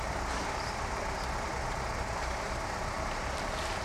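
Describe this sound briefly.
Steady rumble of road traffic and engines, with a few light clicks and knocks scattered through.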